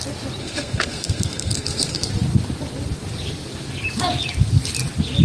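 Scattered soft clicks and rustles of a cast net being handled and picked through on grass, with a few low thumps.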